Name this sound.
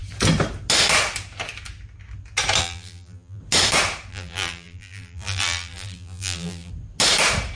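ratchet wrench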